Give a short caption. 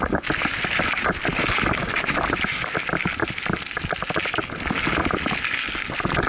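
Scott Aspect 35 mountain bike ridden fast down a dirt singletrack: tyre and rolling noise with constant rattling and jolts from bumps in the trail, under heavy wind buffeting on the action camera's microphone.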